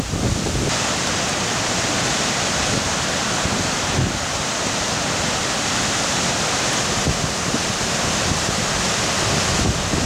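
Swollen River Esk in flood, a steady, loud rush of churning floodwater pouring through the arches of a stone bridge, with wind buffeting the microphone.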